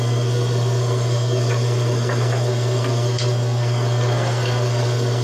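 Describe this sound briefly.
Metal lathe running with a steady motor hum.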